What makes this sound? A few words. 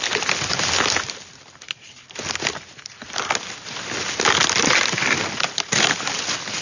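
wood snapping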